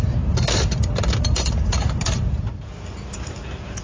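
Steady low rumble of a high-speed train from inside the carriage, with a quick run of sharp clinks and rattles for the first two and a half seconds. After that the clinking stops and the rumble drops noticeably in level.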